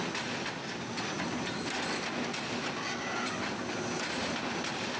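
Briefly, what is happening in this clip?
Gabion (hexagonal wire mesh) weaving machine running: a steady, dense metallic clatter of fast clicks, with a faint high whine.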